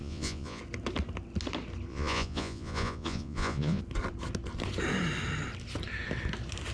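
Close handling of wiring and insulated crimp connectors on cardboard: a busy run of small clicks, taps and crinkling as a tight male connector is pressed into its female with pliers.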